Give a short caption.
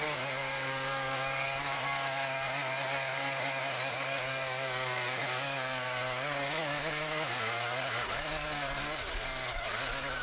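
Stihl MS 170 two-stroke chainsaw idling steadily.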